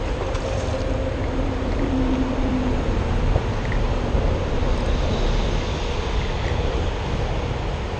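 Steady wind noise rumbling on the microphone, over the whirr of a spinning reel being wound in while a hooked fish is brought to the bank.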